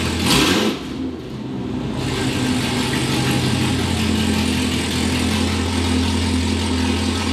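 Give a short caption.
Straight-piped Camaro ZL1's supercharged 6.2-litre V8 idling loud, with a deep steady drone.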